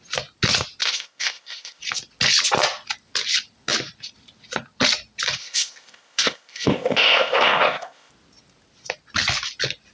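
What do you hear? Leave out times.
A deck of oracle cards shuffled by hand: short papery rustles and snaps of cards sliding against each other, coming in irregular bursts.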